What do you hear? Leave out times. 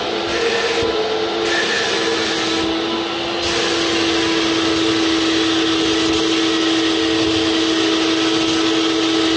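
Paint spray gun hissing over the steady hum of its air supply while a finish is sprayed onto a cabinet.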